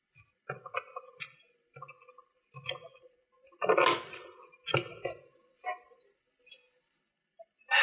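Scattered small clicks and taps of a hand handling keys and a dollhouse, with the loudest knock about four seconds in. A short burst of noise comes near the end.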